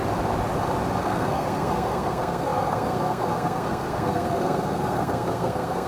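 Steady engine hum with a low rumble, unchanging throughout.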